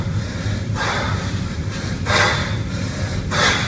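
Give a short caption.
Sharp, forceful breaths of a man doing continuous kettlebell cleans with a 32 kg bell.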